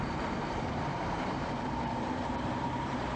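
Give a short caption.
Fire apparatus pulling out into traffic: a heavy fire engine's diesel running under loud steady traffic noise.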